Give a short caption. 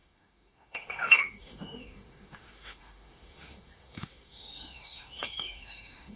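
Aluminium parts of a Luxa Express stovetop moka pot clinking and knocking as they are handled.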